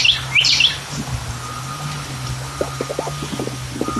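A small songbird chirps a quick run of high notes in the first second, faint against a quiet outdoor background. Later come a few faint short ticks.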